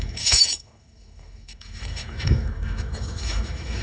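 A metal chain leash jingles briefly with a sharp clink in the first second, then the sound drops out for about a second. Faint rustling follows, with a soft thud about halfway through.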